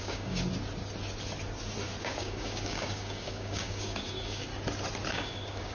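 A sheet of paper being folded and creased by hand on a plastic chair seat: faint rubbing and rustling, with a few short sharp taps, over a steady low hum.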